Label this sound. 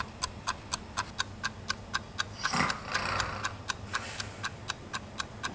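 clock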